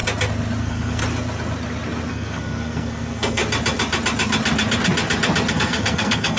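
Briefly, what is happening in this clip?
Heavy diesel earthmoving machines running steadily.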